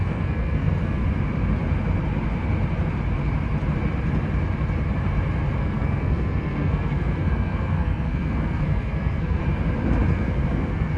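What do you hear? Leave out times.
Hankyu 7300 series electric train running at a steady speed, heard from the front cab: a steady rumble of wheels on rail with a steady high whine over it.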